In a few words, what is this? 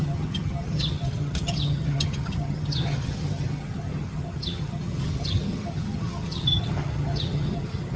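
chirping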